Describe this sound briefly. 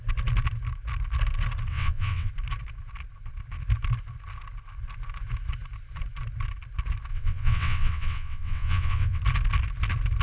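Strong mountain wind buffeting the camera's microphone.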